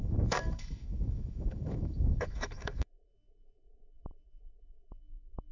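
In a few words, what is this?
metal clang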